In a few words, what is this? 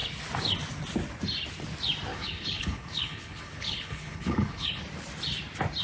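bird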